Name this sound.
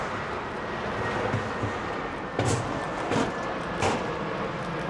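jet airliner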